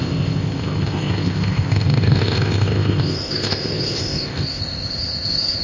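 Many small motorcycles and scooters running together and pulling away across a level crossing as its barrier reopens, a dense steady low engine rumble. A sharp click about three and a half seconds in, and faint high wavering tones through the second half.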